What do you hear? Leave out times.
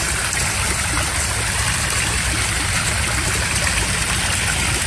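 Small garden waterfall spilling over stacked stones into a backyard pond: steady splashing and trickling water.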